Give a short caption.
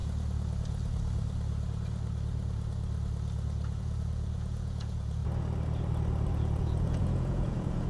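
1955 Ford 650 tractor's four-cylinder gasoline engine running steadily while pulling a disc harrow through garden soil.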